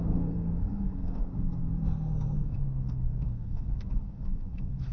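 2021 Dodge Charger Scat Pack's 6.4-litre V8, heard from inside the cabin: the revs drop away at the start as the throttle is let off, and the engine note then falls slowly as the car coasts, over a steady low rumble.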